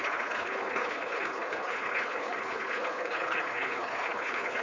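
Clausing 6913 metal lathe running under power, its motor and gear train giving a steady hum, during a single-point threading pass with a boring bar inside a bronze nut.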